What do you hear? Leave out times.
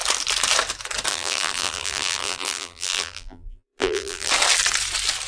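Foil trading-card pack wrapper crinkling and tearing as it is opened by hand.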